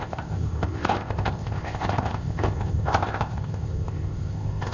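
Blister-packed die-cast toy cars being handled on store pegboard hooks: scattered plastic clicks and crinkles, a few seconds apart, over a steady low hum.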